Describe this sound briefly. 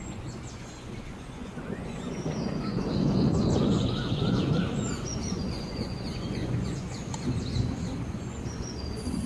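Rainforest ambience.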